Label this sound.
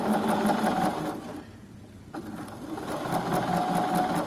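sewing machine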